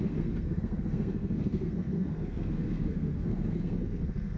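Wind buffeting the microphone over the steady low drone of the sport-fishing boat's engines running underway.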